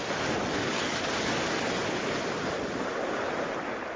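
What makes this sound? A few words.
wind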